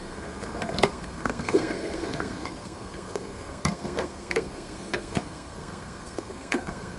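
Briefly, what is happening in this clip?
Scattered light clicks and taps of a motorcycle's painted instrument-cluster surround and clocks being handled and fitted together on a workbench.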